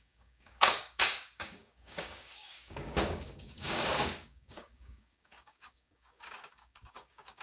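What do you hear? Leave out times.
Plastic clicks, knocks and rubbing from hands taking apart and cleaning the underside of an iRobot Roomba 675 (its brushes, caster wheel and side brush), clogged with hair.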